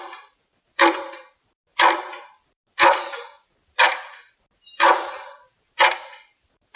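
Interval timer's countdown ticking, one short tick each second, eight in a row, counting off the last seconds of a work interval.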